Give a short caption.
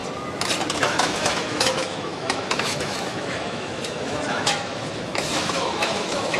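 Metal serving spoons and ladles clinking and clattering against stainless-steel serving trays, in frequent irregular knocks over an indistinct hubbub of voices.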